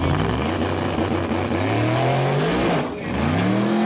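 Drag race car accelerating hard down the strip, its engine pitch climbing steadily, breaking off briefly about three seconds in, then climbing again and levelling off.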